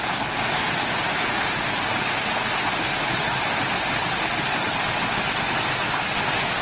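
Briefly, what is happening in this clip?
Water falling and splashing steadily from a garden wall fountain, thin streams running down a mossy rock face.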